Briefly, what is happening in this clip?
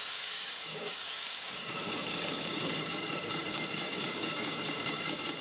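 Live steam hissing steadily from a small steam engine fed by a vertical boiler.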